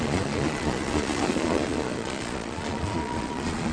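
CSX double-stack intermodal freight train passing close by: a steady rumble of its container well cars rolling over the rails, with light clicks of the wheels over the track.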